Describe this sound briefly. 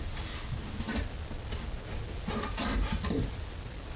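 A small dog rummaging in a wooden crate of plush toys: scattered soft knocks, scuffles and rustles.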